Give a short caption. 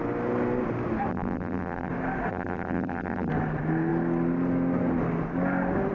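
2015 Scion FR-S's 2.0-litre flat-four engine under hard driving, heard from inside the cabin; its note rises and falls again and again as the car accelerates and lifts off between the cones of an autocross course.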